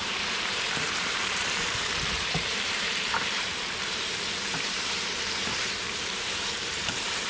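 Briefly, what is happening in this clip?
Stir-fry for spicy mackerel sizzling steadily in hot oil in a pan, with an occasional faint click.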